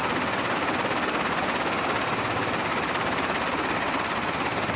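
SH-60 Seahawk helicopter running on deck with its rotor turning: a steady rush of turbine and rotor noise.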